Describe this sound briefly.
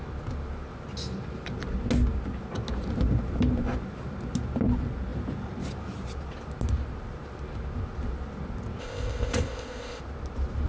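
DUODUO Lego-compatible plastic bricks clicking and snapping together as small pieces are fitted by hand, with soft handling rustle in between. The clicks come singly and irregularly.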